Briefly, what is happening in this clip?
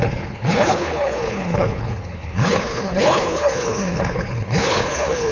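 Ferrari 488 GTB's twin-turbo V8 through a catless-downpipe, valved aftermarket exhaust, free-revved while stationary.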